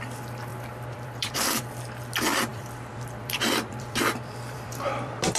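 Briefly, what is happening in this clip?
A person slurping up a mouthful of spicy mixed noodles.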